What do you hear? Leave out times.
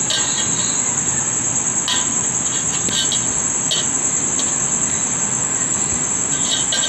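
A steady high-pitched trill throughout.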